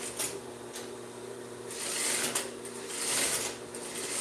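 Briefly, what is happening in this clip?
Juki industrial straight-stitch sewing machine sewing slowly, with a steady motor hum and the stitching coming in short runs with brief pauses as horsehair braid is fed through sheer fabric.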